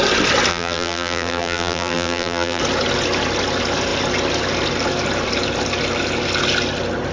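Liquid indigenous microorganism solution poured from a plastic bucket through a wire mesh strainer into a sprayer tank: a steady splashing stream that slowly weakens and dies away near the end.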